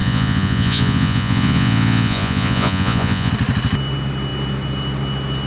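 An engine idling with a fast, even throb and a sharp click about half a second in. About three and a half seconds in, the sound cuts to a steadier, smoother engine hum.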